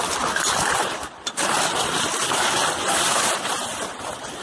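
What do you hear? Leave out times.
Leaves and branches rustling and scraping as a bicycle is dragged out of dense undergrowth, in irregular bursts with a few sharp clicks.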